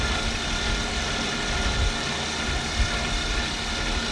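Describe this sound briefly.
Electric winch motor running steadily under load, winding in the cable that raises a hinged Rohn 25 antenna tower.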